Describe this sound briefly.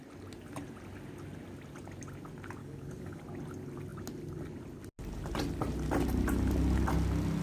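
Eggs frying in oil in a nonstick pan over low heat: a soft sizzle with scattered pops and crackles.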